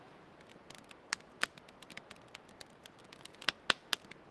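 Wood campfire crackling, with irregular sharp pops that come thicker after the first second; a handful are much louder than the rest.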